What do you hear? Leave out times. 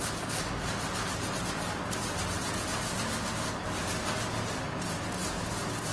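Gloved fingers scrubbing a shampoo-lathered scalp: repeated rubbing strokes through foamy wet hair.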